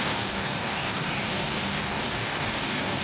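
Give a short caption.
Steady rushing hiss, the background noise of a large air-conditioned indoor snow hall, with faint voices in the background.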